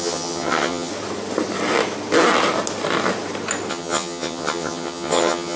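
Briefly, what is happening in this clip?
Zipper of a soft, fabric-covered sunglasses case being pulled open in several short, uneven rasps.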